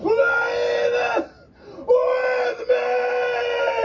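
A voice screaming in two long, high, steady-pitched cries, the second starting about two seconds in and held.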